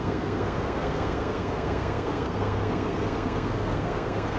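Fast-flowing river rushing over rocks: a steady, loud noise with a deep rumble underneath.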